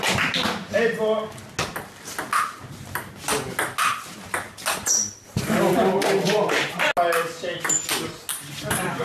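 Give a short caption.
Table tennis rally: the ball clicking sharply off paddles and the table in quick, irregular strikes, with men's voices exclaiming between shots.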